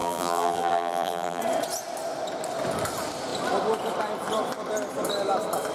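Ambience of a fencing hall with several bouts going on: a murmur of voices, shoes squeaking and feet thumping on the pistes, and scattered sharp clicks.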